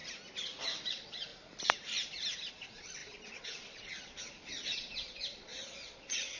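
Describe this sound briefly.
Birds chirping in quick runs of short high notes that come and go in bursts.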